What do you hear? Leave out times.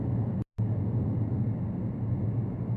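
Santiago Metro AS-14 train running between stations, heard from inside the car: a steady, loud rumble of wheels and motors that swells and eases slightly.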